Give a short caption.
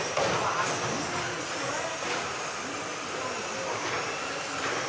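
Several electric radio-controlled model cars racing, their motors giving high whines that rise and fall as they speed up and slow down, mixed with tyre and chassis noise. Voices are heard throughout.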